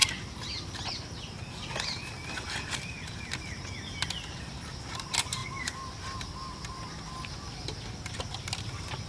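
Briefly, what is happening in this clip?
Forest ambience: birds calling in runs of rapid high chips and short whistled notes over a steady high-pitched insect hum, with a few sharp clicks or knocks.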